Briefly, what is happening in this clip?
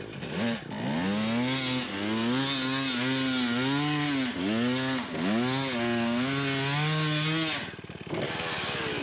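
Dirt bike engines idling and revving, the pitch rising and falling over and over with throttle blips.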